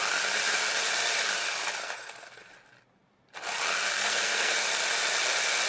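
WLtoys 144001 RC buggy's 2845 brushless motor and gear drivetrain, on a 2S LiPo, spinning the wheels in the air: a steady whine with gear noise. It runs twice: the first run winds down over about a second, and after a short gap a second run starts about halfway through.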